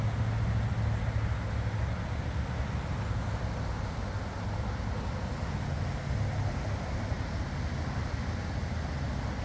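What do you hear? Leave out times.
Steady rushing noise of the flooded, fast-flowing river in its concrete channel, mixed with traffic noise from the adjacent freeway. A low rumble rises and falls underneath.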